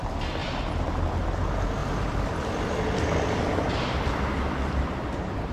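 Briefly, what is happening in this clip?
Outdoor street noise.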